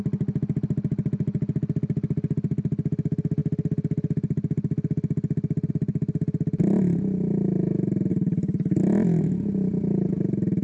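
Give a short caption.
Kawasaki Z125 Pro's single-cylinder four-stroke engine running through an iStunt aftermarket exhaust with its silencer insert fitted. It idles steadily.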